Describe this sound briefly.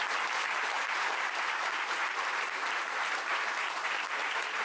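Audience applauding, with the panelists clapping along.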